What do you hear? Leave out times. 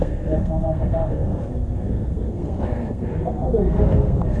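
Low, continuous rumble of wind and body movement on a body-worn action camera's microphone as the wearer moves on foot, with faint, indistinct voices in the background.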